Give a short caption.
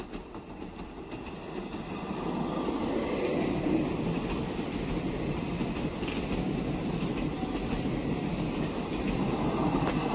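Double-deck Région Normandie TER electric train passing close by.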